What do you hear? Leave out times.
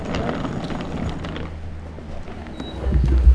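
Footsteps and a wheeled suitcase rolling over a hard floor.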